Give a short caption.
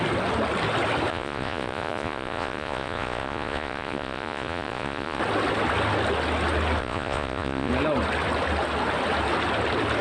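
River water flowing and rushing over rocks: a steady, even wash of sound.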